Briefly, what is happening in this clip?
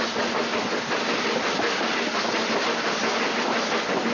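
Steam locomotive under way, heard from its cab: fast, even exhaust beats over a steady hiss of steam, with the rattle of the wheels on the track.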